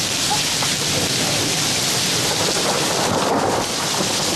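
Heavy rain pouring steadily, with a rumble of thunder swelling about three seconds in from a close cloud-to-ground lightning strike.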